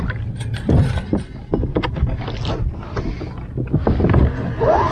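Knocks and clicks of gear being handled on a plastic sit-on-top fishing kayak while anchoring, with a heavy thump at the start and another about a second in, then smaller scattered clicks.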